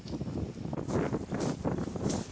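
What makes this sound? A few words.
wind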